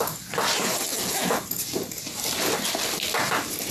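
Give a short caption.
Chalk writing on a blackboard: a run of short, irregular scratching and tapping strokes as words are written out.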